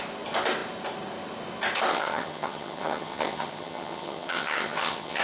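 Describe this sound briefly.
Hands fumbling behind a flat-screen TV to plug an HDMI cable into its port: a scattering of short clicks, knocks and rustles.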